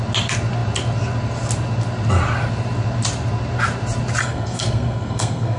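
Close-miked eating sounds from a seafood boil: irregular sharp, wet lip smacks and mouth clicks while chewing, over a steady low hum.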